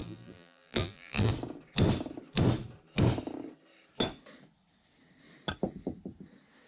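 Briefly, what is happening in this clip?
Brass hammer striking the steel shaft of a Bridgeport 6F power feed, driving it down through its bearing.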